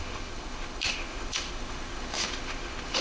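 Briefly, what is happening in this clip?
A person eating at the microphone: chewing and mouth sounds, with many short clicks of metal chopsticks and spoon against the dishes.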